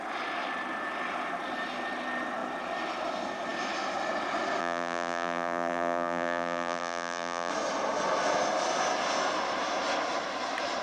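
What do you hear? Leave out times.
Jet engines of an easyJet Airbus airliner on final approach with its landing gear down, passing low overhead: a steady rushing rumble with a high whine.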